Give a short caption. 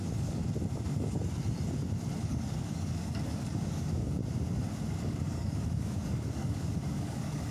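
Sunshine 1100 combine harvester running steadily as it cuts wheat, a continuous low engine rumble with machinery noise over it.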